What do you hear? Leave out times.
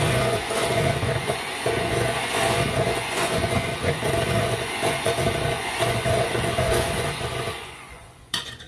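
Old electric hand mixer running steadily, its beaters whipping an egg into cookie batter in a stainless steel bowl.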